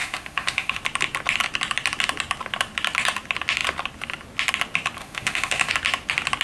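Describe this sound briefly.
Steady fast typing on an LZ-IRON WK mechanical keyboard fitted with lubed Cherry MX Vintage Black linear switches, 55 g springs and a stainless steel plate.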